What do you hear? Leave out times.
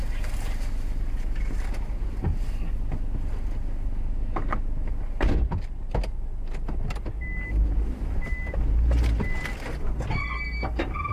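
Car engine idling steadily, heard from inside the cabin of a Nissan Expert wagon.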